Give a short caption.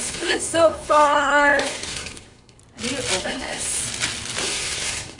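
Plastic wrapping on a new suitcase crinkling and rustling as it is handled.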